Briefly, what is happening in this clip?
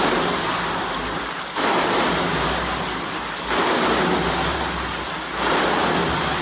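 Water rowing machine in steady use.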